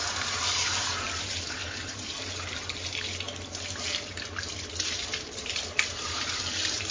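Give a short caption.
Hands rub and knock a plastic vacuum-cleaner part with a sponge in a sink.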